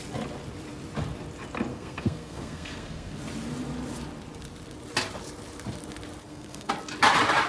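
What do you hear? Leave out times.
Shredded-potato rolls sizzling as they fry in a flat pan, with scattered clicks and knocks of metal pans and utensils.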